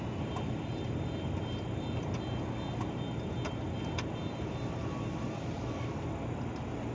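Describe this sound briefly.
Diesel truck engine idling steadily, heard from inside the cab as a constant low hum, with a few light clicks here and there.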